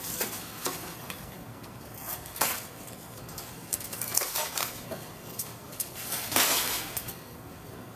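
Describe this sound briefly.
1986 Hunter Original ceiling fan's oil-bath stack motor running with a low steady hum, while the blades spin at speed. Over it come irregular short rustling bursts and clicks.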